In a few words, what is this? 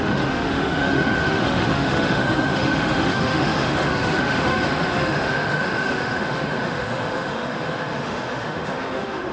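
diesel locomotive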